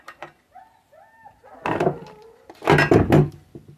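Handling noise from dismantling a radio transceiver on a workbench: light clicks and knocks of its metal chassis and parts, two short squeaks about a second in, and a louder clatter around three seconds in.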